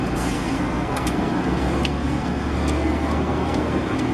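Steady low rumble of background road traffic, with a few light clicks of chopsticks against a small dish.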